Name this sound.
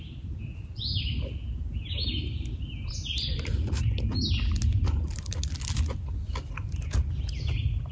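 songbird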